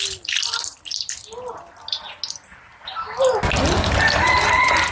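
Chickens clucking with short calls. About three and a half seconds in, water from a hand pump starts splashing onto fish pieces being rinsed in a steel plate, while a rooster crows in a long drawn-out call.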